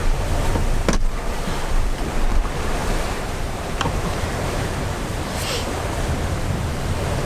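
Water rushing and splashing along the hull of a sailing yacht moving fast under sail, mixed with wind buffeting the microphone as a low rumble. A few brief clicks come through, the sharpest about half a second in.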